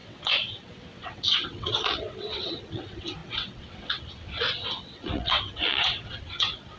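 Close-miked mouth sounds of someone eating tandoori quail: wet smacks and sharp clicks of chewing and lip smacking at an irregular pace.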